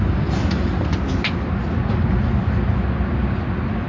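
Steady low rumble of car wash tunnel machinery heard from inside a car, with a few sharp clicks in the first second and a half.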